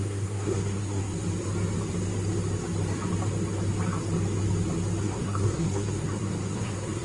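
Steady low hum of a motor running without change.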